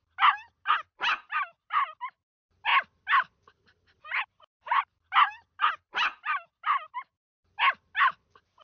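A dog barking in runs of short, sharp barks, about two a second, with brief pauses between the runs.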